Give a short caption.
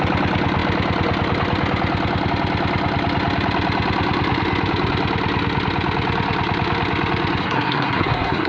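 Single-cylinder 'dompeng' diesel engine idling steadily with an even, rapid chugging beat.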